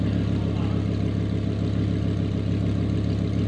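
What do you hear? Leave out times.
Lamborghini Huracan LP610-4's V10 engine through an aftermarket Fi Exhaust valvetronic exhaust, free-revved while the car is stationary: a series of quick revs that rise and fall.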